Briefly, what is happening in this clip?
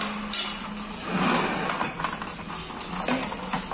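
Metal ladle and glass jars knocking and clinking against a stainless steel pot.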